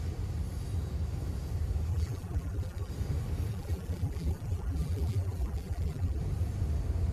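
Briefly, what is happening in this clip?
A freight train of tank cars rolling past, its wheels on the rails making a steady heavy rumble.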